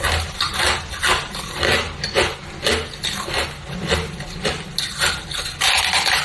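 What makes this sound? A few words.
ice crunching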